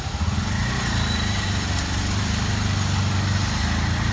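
Auto-rickshaw engine running steadily as it rides through traffic, heard from inside the open cab, growing louder about half a second in.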